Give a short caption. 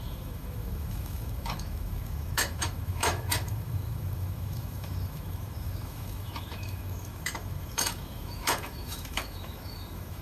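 Spanner working the rear axle nut of a motorcycle.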